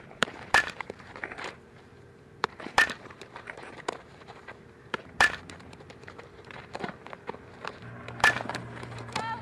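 Softball infield practice: sharp cracks of ground balls being hit and fielded into a glove, about five in all, a few seconds apart.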